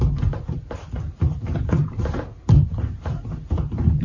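Soft clay coil rolled back and forth under the palms on a worktable: faint, irregular rubbing and light thumps, with one sharper knock a little before three seconds in.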